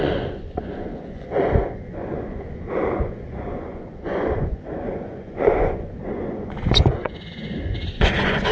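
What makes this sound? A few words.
breathing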